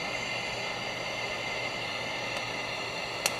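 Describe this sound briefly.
Oxyacetylene torch burning with a steady hiss, its flame heating the cast-iron cylinder head around a seized exhaust manifold stud.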